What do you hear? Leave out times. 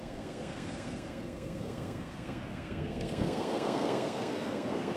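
Wind buffeting the microphone.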